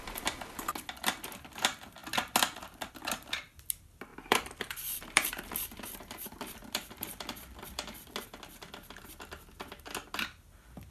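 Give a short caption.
Screws being undone with a screwdriver from a styrofoam packaging base, and the toy car being worked free of the foam and its plastic cover: irregular scraping, clicking and crinkling handling sounds.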